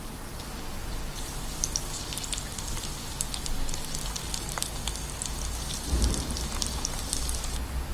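Small flour-coated chicken pieces deep-frying in hot oil in a miniature pot: a sizzle full of small crackling pops that starts about one and a half seconds in and stops shortly before the end.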